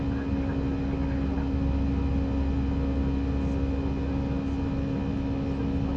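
Steady cockpit noise inside an Airbus A319: an even rush of engine and airflow noise with a constant low hum, and a few faint clicks around the middle.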